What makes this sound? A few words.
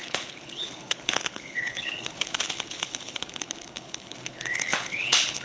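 bird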